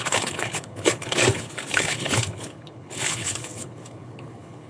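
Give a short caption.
Burger wrapper crinkling and rustling as it is torn open and unwrapped, with sharp crackles.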